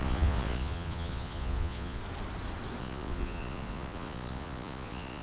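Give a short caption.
Woodland ambience: a few brief, high bird chirps over a low rumble.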